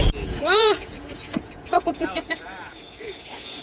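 Wind buffeting the microphone on a fast open-air ride vehicle, cut off suddenly a moment in. It is followed by a short rising-and-falling vocal exclamation, then scattered clicks and rattles with faint voice sounds.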